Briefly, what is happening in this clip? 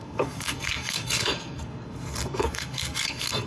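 A knife slicing a small, warm watermelon on a plate.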